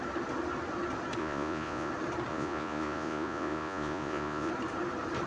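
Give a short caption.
A steady machine hum carrying a low tone and a higher one, with faint, scattered computer keyboard clicks as text is typed.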